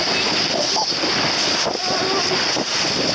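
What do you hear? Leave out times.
Wind buffeting the microphone over the rush and splash of choppy sea water around a moving boat.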